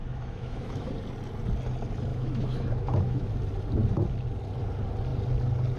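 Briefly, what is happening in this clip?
Honda outboard motor idling with a steady low hum, under wind noise on the microphone.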